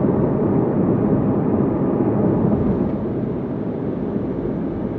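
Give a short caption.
Road and engine noise inside a moving car.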